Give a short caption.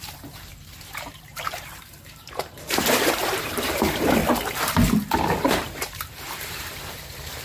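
Water trickling and splashing in uneven spells.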